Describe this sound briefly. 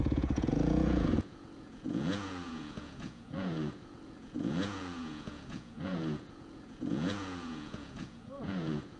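A Honda dirt bike engine running loud under throttle, its pitch rising and falling as the rider works over a rough trail, with clatter from the bike.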